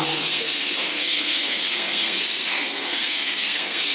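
Chalkboard duster wiped across a chalkboard to erase chalk writing: a scrubbing hiss that swells and fades with each back-and-forth stroke.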